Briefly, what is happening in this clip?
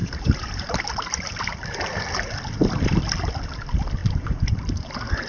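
Lake water lapping and splashing at the shore, with wind rumbling on the microphone.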